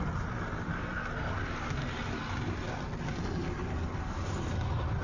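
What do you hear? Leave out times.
Märklin Z-scale 0-6-0 steam tank locomotive model running on its track, a steady whir of its small electric motor and gears. It grows louder as the locomotive comes close and fades as it runs to the far side of the loop.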